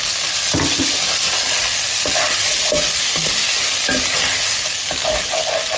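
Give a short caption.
Shredded chicken frying with garlic-ginger paste and green chillies in oil, a steady sizzle, while a wooden spatula stirs and scrapes it around the pan, with scattered knocks of the spatula against the pan.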